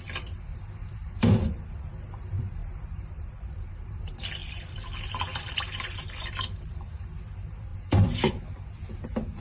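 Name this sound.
pouring water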